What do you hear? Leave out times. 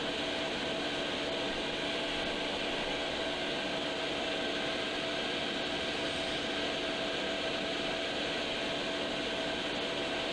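12 V diesel air heater running, its blower fan giving a steady whir with a constant hum.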